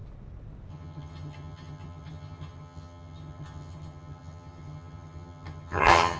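Computer keyboard keys clicking in scattered taps as values are typed, over a steady low hum. About six seconds in there is a brief, loud rushing noise, the loudest sound present.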